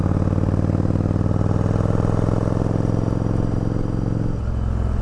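Yamaha Virago 1100's V-twin engine with Vance & Hines exhaust pipes running smoothly under way, heard from the rider's seat. About four seconds in, the note drops.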